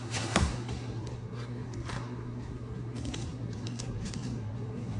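A small puppy's claws tapping and scuffling on a hardwood floor as it scrambles out of a fabric play tunnel and runs. Scattered light ticks, the loudest about half a second in, over a steady low hum.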